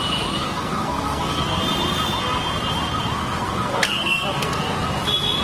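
An emergency vehicle's siren in a rapid yelp, its pitch rising and falling about three times a second, over steady street noise.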